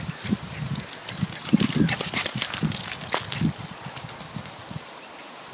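Cricket chirping in a steady, even pulse, over irregular low thuds and scuffs that die away after about four seconds.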